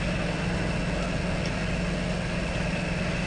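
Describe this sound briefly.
Steady low mechanical hum, like an engine running.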